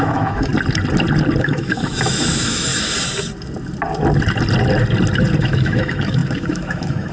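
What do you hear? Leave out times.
Underwater sound through an action camera on a scuba dive.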